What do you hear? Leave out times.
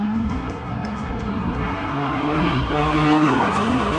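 Drift cars' engines revving hard and falling back again and again, with tyre squeal, over a string of short clips cut one after another. In turn a Nissan 350Z, a Subaru Impreza hatchback and a BMW 3 Series sedan slide sideways.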